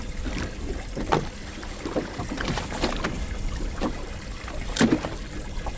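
Small waves slapping and knocking against the hull of a drifting fishing boat, irregularly, one or two a second, with a stronger slap about five seconds in, over a steady wind rumble on the microphone.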